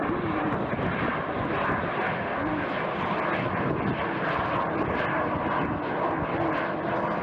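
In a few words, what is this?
jet engine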